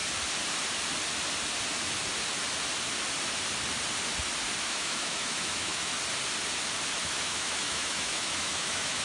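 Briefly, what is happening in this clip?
Waterfall plunging into a rock pool: a steady, even, hissing rush of falling water.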